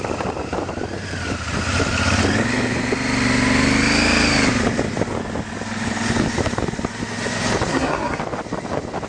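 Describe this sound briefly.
Motorcycle riding along a road with wind rushing over the microphone.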